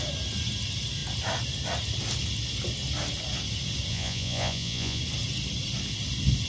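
Marker tip drawing on sketchbook paper: a handful of short, soft scratchy strokes over a steady background hiss.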